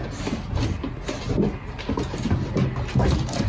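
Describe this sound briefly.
Five-week-old golden retriever puppies playing: scattered short grunts and small vocal noises, with paws scuffling on the plywood floor of the pen.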